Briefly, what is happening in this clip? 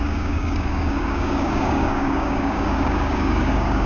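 Motorcycle engine running at a steady cruise, with wind and road noise as heard from the rider's seat.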